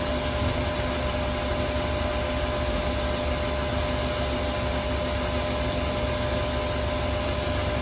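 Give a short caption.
Steady mechanical drone with a constant mid-pitched whine over an even hiss, as from running machinery or ventilation fans.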